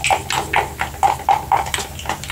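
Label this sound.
paint stirring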